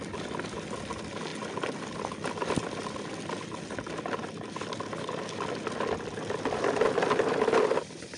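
Plastic toy dump trucks loaded with toy cars rolling over rough, gravelly ground, their wheels and loads rattling with many small clicks. The rattle grows louder, then drops off sharply about seven and a half seconds in.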